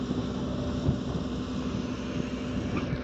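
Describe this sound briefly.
Komatsu PC130 hydraulic excavator's diesel engine running steadily under load while it digs and swings.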